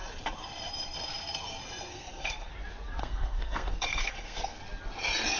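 Steel knife blank forged from rebar clinking against a steel post anvil as it is shifted and set down: a few light, separate metallic clinks, more of them close together near the end.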